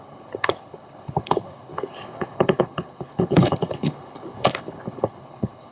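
Camera handling noise: irregular clicks, knocks and rubbing as the handheld camera is moved and turned around, loudest about three and a half seconds in.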